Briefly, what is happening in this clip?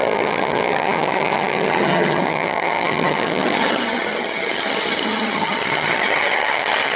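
Class 317 electric multiple unit running into the platform.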